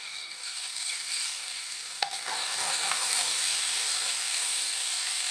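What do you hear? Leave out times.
Garlic and salted soybean paste frying in hot oil in a wok, sizzling while a wooden spatula stirs and scrapes them about the pan. The sizzle grows louder as it goes.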